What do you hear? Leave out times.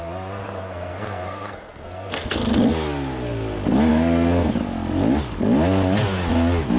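Off-road vehicle engine running steadily at low revs.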